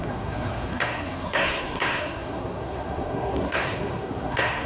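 Five sharp metallic knocks, irregularly spaced, from the engine of a 1998 Kawasaki KX125 two-stroke, a knock that the owner doesn't think should be there.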